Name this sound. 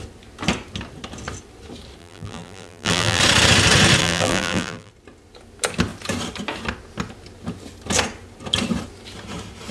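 power saw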